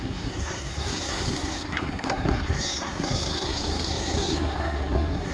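Engine of a 2015 Toyota 4,000 lb-capacity forklift running at low speed with a steady hum, with patches of high hiss now and then.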